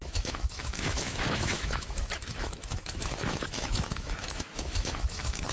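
Book pages being riffled and flipped rapidly by hand, a dense run of quick paper flaps and clicks with a brief pause a little before the end.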